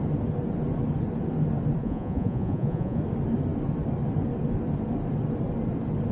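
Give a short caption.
Steady jetliner cabin noise at cruise, heard from a window seat beside the wing-mounted turbofan engine: an even low rumble of engine and airflow with a faint steady hum.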